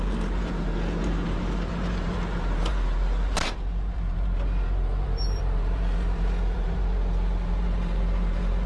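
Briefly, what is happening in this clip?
Bobcat S650 skid steer's diesel engine running steadily while it warms up.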